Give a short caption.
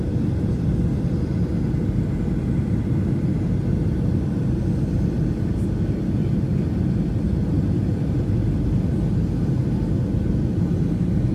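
Steady low cabin noise of a jet airliner on its landing approach, a mix of engine and airflow noise heard from inside the cabin near the wing-mounted engine.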